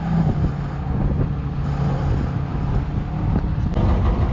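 Fishing boat's inboard engine running steadily, a low even drone.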